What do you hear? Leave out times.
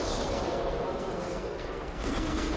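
Repeated thuds and knocks echoing in a large hall, over voices.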